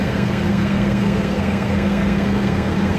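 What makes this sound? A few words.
motor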